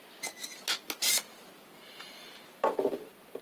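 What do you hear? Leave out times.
Handling noises of soldering tools on a wooden table.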